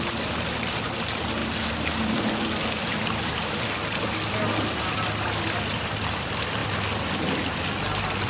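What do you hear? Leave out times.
Garden fountain splashing steadily into its basin, a constant rush of running water.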